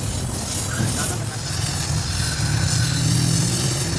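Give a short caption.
Oxy-fuel cutting torch flame hissing steadily as it heats a steel gear.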